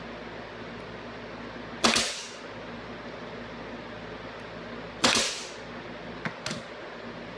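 Pneumatic nailer firing twice, a few seconds apart, driving short nails into a glued wooden box joint; each shot is a sharp crack with a brief tail. Two lighter clicks follow soon after the second shot.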